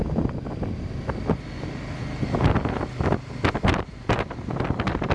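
Motorcycle running at road speed, its steady low engine note under heavy, irregular wind buffeting on the microphone.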